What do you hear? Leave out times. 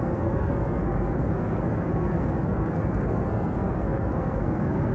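Steady, low cabin noise of a jet airliner at cruise: the rushing hum of engines and airflow.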